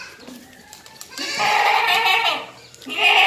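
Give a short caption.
Goats bleating, four separate calls at different pitches, the first lower and fainter, the last the loudest.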